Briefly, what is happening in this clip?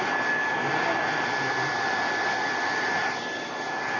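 Gaabor GHD N700A hair dryer running steadily, a constant rush of blown air with a steady high whine on top.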